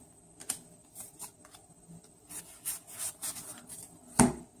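Soft, scattered clicks and rustles of Yu-Gi-Oh! trading cards being flipped through and set down by hand, with one louder rustle or knock a little before the end.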